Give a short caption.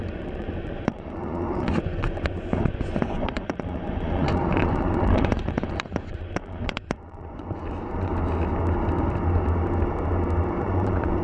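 Road and engine noise heard from inside a moving vehicle at highway speed: a steady low drone.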